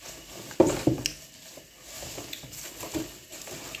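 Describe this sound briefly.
Handling noises while working in a kitchen.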